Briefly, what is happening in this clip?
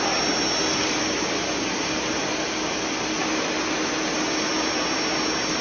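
A stationary ICE 3 high-speed train's cooling fans and air-conditioning running with a steady whooshing noise and a faint hum.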